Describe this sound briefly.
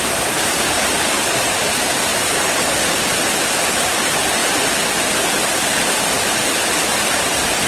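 Small waterfall splashing into a rocky pool.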